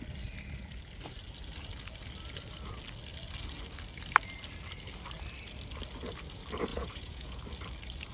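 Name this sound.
food preparation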